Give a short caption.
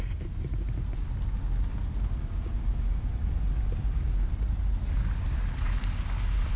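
A car driving, with steady low road and engine noise.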